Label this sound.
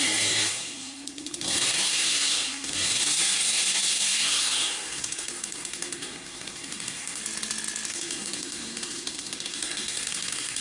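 chainsaw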